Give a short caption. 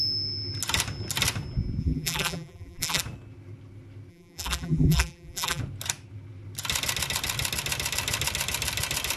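Facit ET3 typewriter's backspace mechanism clicking.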